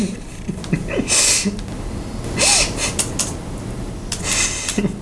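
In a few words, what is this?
breathing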